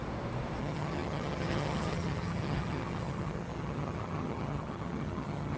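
Steady wash of road traffic noise with no distinct events, swelling slightly in the middle.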